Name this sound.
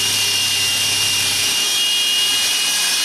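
drill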